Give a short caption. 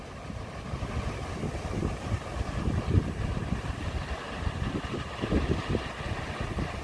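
Surf washing on a beach, with wind gusting over the microphone as low, uneven rumbles.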